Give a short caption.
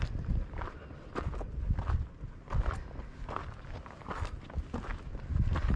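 Footsteps on a gravel trail at a steady walking pace, a short crunch with each step. A few louder low rumbles break in.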